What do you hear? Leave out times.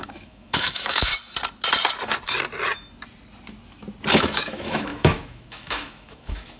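Kitchen handling sounds: a plate and utensils clinking and clattering on a counter, with scattered knocks and short rustles, over a faint low steady hum.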